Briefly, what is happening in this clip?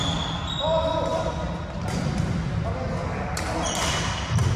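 Badminton play in a sports hall: racket strikes on the shuttlecock as sharp clicks, sneakers squeaking briefly on the court floor, and indistinct players' voices, all echoing in the hall.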